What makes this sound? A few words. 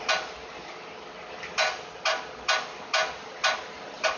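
clicks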